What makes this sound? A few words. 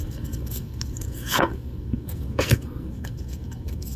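booster pack wrapper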